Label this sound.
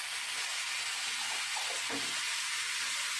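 frying food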